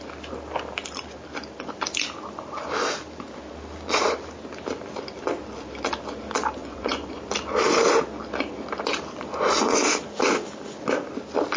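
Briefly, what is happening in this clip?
Close-miked chewing and biting of soft white bread spread with Nutella and vanilla ice cream: many short, irregular wet mouth clicks.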